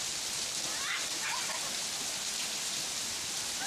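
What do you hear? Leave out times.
Heavy rain falling steadily, a dense hiss, with faint distant shouts of children a few times.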